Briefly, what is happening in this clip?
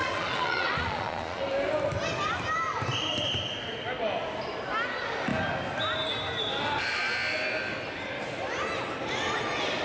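A basketball bouncing on a gym's hardwood floor during play, amid indistinct voices of players and spectators that echo in the large gym.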